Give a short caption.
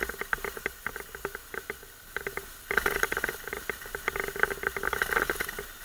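Dense, rapid rattling and clicking from a Honda NC750X DCT motorcycle and its mounted camera jolting over a rough dirt lane, with a faint low rumble underneath.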